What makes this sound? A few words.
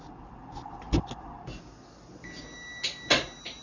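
multimeter beep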